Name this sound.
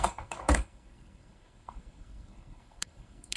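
computer keyboard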